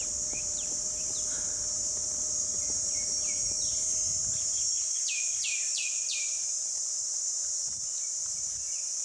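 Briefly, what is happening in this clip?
A steady, high-pitched drone of insects fills the whole stretch.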